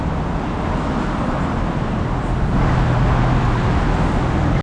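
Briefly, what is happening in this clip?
City street traffic.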